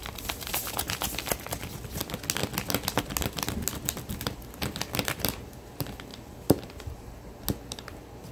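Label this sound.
paper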